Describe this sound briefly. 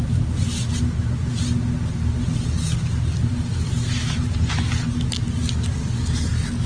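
Mixed-hair calligraphy brush dragging across rough, crisp bamboo-fibre gasenshi paper, making short, faint, scratchy rasps at irregular intervals as the strokes are laid down. A steady low hum runs underneath.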